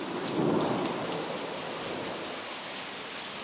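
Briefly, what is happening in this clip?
Steady heavy rain with thunder rolling in slow rumbles that swell and fade several times.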